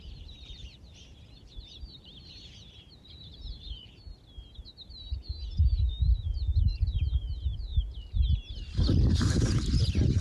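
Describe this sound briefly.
Small birds chirping and singing outdoors, a continuous run of quick, high, twittering notes.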